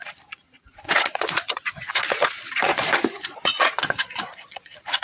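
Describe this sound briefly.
Irregular metallic clinks and clatters of small-engine parts being handled by hand.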